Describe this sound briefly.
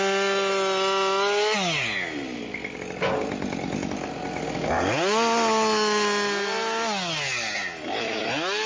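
Gas chainsaw bucking logs: four full-throttle cuts.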